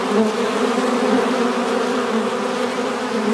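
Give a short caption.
Honeybees buzzing at a hive entrance.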